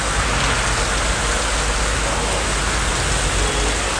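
Heavy rain falling on a waterlogged street, a steady even hiss.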